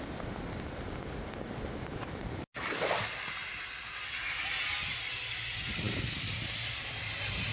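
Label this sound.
car, wind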